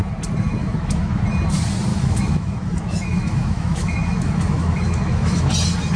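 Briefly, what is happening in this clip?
Diesel locomotives of a Union Pacific local idling and moving slowly, a steady low engine rumble.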